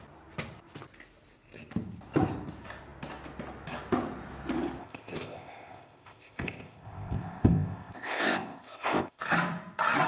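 Steel trowel scraping and spreading freshly mixed tile adhesive onto aerated concrete blocks: a run of irregular scrapes, the loudest and hissiest near the end.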